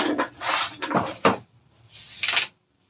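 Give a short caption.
Handling noises close to the microphone.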